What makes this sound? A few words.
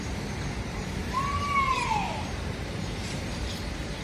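animal call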